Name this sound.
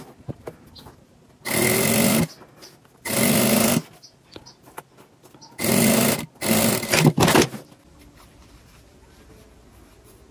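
sewing machine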